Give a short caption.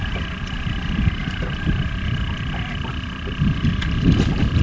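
Wind buffeting the microphone in gusts.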